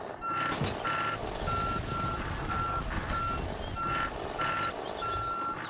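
A truck's reversing alarm beeping steadily, about three beeps every two seconds, over a continuous low rumble.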